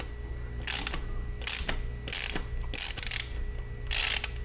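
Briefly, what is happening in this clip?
Socket ratchet wrench clicking in about eight short bursts, one for each back-and-forth stroke of the handle, as a small set screw is backed out of a motorcycle stand pivot.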